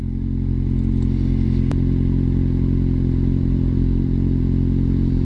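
Kawasaki Z750R's inline-four engine idling steadily, with no revving, heard through the helmet camera's microphone. A single faint click sounds about two seconds in.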